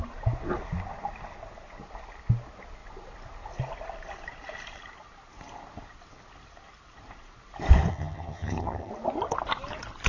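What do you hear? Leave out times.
Muffled underwater sound picked up by a submerged camera.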